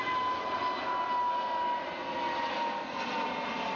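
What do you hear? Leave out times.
Boeing 777-200's GE90 turbofan engines at takeoff power passing overhead: a broad jet roar with a high engine whine.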